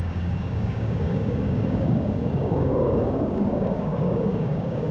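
FG-1D Corsair warbird and F/A-18F Super Hornet jet flying by together in formation: a steady distant engine rumble that grows a little fuller from about two seconds in.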